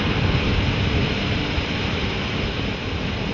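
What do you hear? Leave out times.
Steady wind and ocean surf noise, with wind buffeting the microphone.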